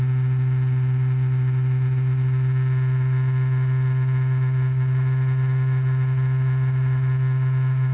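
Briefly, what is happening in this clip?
Light aircraft's engine and propeller running steadily at cruise: a constant low hum with steady higher tones above it, picked up by a camera mounted on the aircraft.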